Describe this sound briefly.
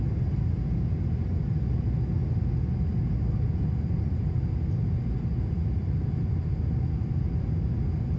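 Jet airliner cabin noise on the descent to landing: the engines and rushing air make a loud, steady low rumble, with a faint steady whine above it, heard from a window seat over the wing.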